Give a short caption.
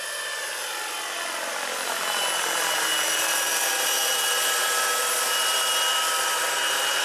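Jakadofsky Pro 6000 model gas turbine whining and rotor noise of a large RC scale EC-120 helicopter in flight.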